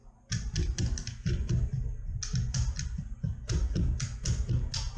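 Mallet tapping the camshaft bearing caps on a Mazda Miata cylinder head to knock them loose for camshaft removal. Quick, light, sharp taps in runs of several a second, starting about half a second in, with short pauses between runs.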